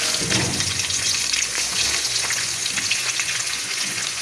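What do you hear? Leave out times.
Spices, green chillies and curry leaves sizzling in hot oil in a metal kadai.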